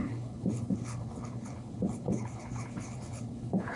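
Dry-erase marker writing on a whiteboard: a few faint, short strokes spaced unevenly as words are written out.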